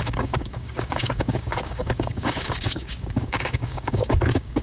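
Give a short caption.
Photocards in plastic sleeves being handled and slid into the clear pockets of a ring-binder page: scattered light clicks and taps of card and plastic against the page and desk.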